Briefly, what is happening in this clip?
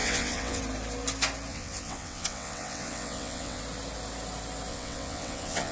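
JCB tracked excavator engine running steadily while loading river stones into a tipper truck. Short clatters of stone come now and then.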